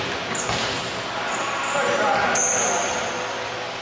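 A volleyball being hit, one sharp smack a little under a second in, echoing in a gymnasium, with players' voices calling out and short high squeaks.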